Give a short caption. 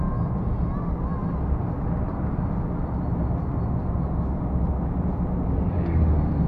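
Volvo truck's diesel engine and road noise heard from inside the cab while cruising on the highway: a continuous low drone.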